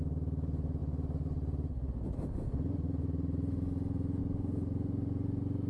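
Macbor motorcycle engine running at low speed on a dirt track. The engine note shifts about two and a half seconds in, then holds steady.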